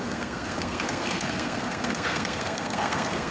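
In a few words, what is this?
model train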